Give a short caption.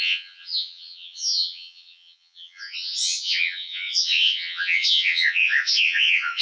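Garden warbler singing.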